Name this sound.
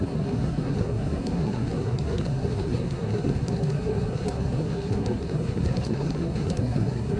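wind noise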